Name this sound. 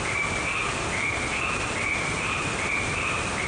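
frog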